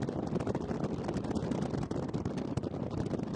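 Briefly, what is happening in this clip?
Steady rumble of a moving vehicle's engine and road noise, with wind buffeting the microphone.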